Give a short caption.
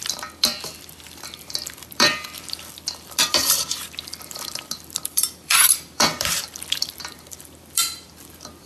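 Two stainless steel serving spoons tossing a dressed sausage salad in a stainless steel mixing bowl. Irregular clinks and scrapes of metal on metal, a dozen or so, some ringing briefly.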